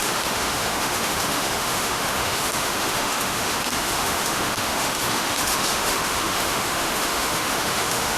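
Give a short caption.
Steady rain falling, a continuous hiss with many small scattered drop ticks.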